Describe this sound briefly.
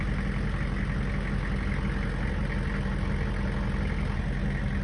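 Hummer H1 engine idling with a steady, even drone and a constant low hum.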